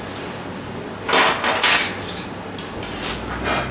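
Metal knife and fork clinking and scraping on a dinner plate while cutting a slice of baked ham. A cluster of sharp clinks comes a little over a second in, then fainter taps.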